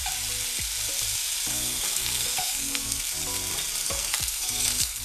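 Pork belly slices sizzling in hot oil in a frying pan, a steady hiss. Pieces are handled with metal tongs, with a cluster of light clicks near the end.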